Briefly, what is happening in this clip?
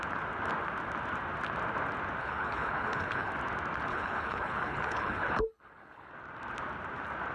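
Heavy rain falling on a wet asphalt road and its puddles: a steady hiss of rain with many small drop splashes.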